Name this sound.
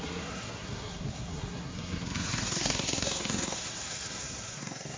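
truck engine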